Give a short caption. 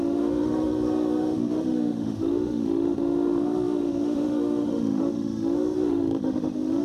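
A 125 cc dirt bike's engine running hard while riding, heard from on the bike.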